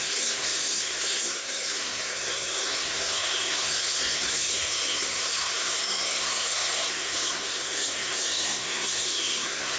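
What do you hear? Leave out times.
Handheld electric angle grinder with an abrasive disc grinding the inside of a sheet-iron karahi pan: a continuous, hissing metal-on-abrasive sound over the grinder's motor, with small changes in level as the disc is moved across the pan.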